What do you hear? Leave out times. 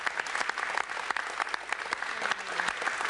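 Studio audience applauding, a dense, even clapping of many hands.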